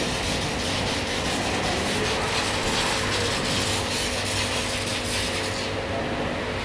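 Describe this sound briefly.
Car-wash foam lance spraying foam onto a motorcycle with a steady hiss, over a faint steady hum.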